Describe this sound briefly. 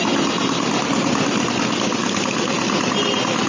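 A small engine running steadily with an even, fast chugging.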